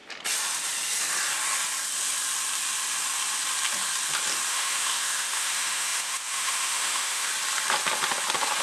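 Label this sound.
frying meat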